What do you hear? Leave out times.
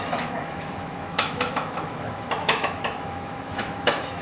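Kitchen clatter: irregular clinks and knocks of utensils, boards and dishes being handled at a kitchen counter, over a thin steady hum.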